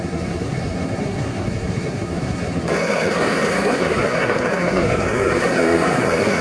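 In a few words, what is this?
aircraft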